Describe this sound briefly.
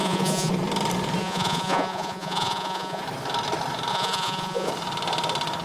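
Forge air blower running with a steady hum, with scattered clinks and knocks of tools and coal at the forge.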